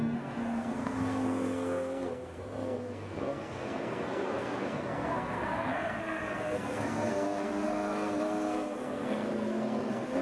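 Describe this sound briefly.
Racing car engines running hard at speed, the pitch climbing and dropping again and again through gear changes.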